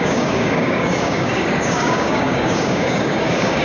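Steady ambience of an indoor show-jumping arena: a continuous wash of crowd murmur and hall noise, with faint soft puffs repeating about every three-quarters of a second.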